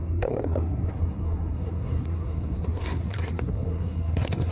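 Low steady background hum with a few short scuffs and crackles: one cluster about half a second in and two more near the end.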